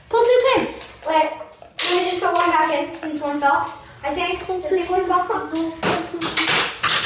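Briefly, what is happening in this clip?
Children's voices talking and exclaiming in a small tiled room.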